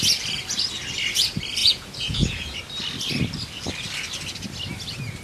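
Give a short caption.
Small birds chirping continuously, a dense run of short, quickly repeated high chirps. Through them come occasional soft thumps and knocks as wet mud is slapped and pressed by hand onto a bamboo-lattice wall.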